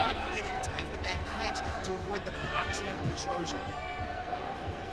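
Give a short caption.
Ringside sound of a kickboxing bout: shouting voices from the crowd and corners over a steady hubbub, with repeated sharp thuds of strikes landing.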